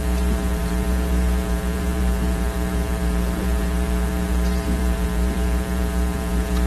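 Steady electrical mains hum, a low buzz with a dense stack of overtones that holds unchanged throughout. A few faint soft knocks and rustles sit under it.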